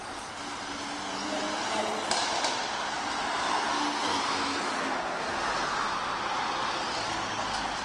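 City street traffic: a car passes close by, loudest around the middle, over a steady hum of traffic, with a low rumble near the end.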